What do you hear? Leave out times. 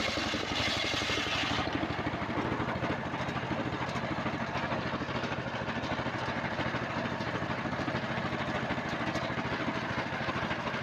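Homemade engine-driven circular sawmill ripping an old trembesi (rain tree) log. The engine runs steadily throughout.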